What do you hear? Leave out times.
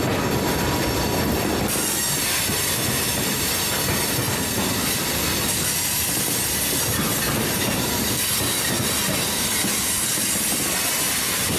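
CSX freight train cars rolling slowly past, steel wheels knocking unevenly over the rail joints, with a thin high-pitched wheel squeal.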